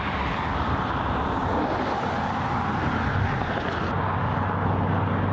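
Loud, steady rushing drone with a low, even engine hum underneath.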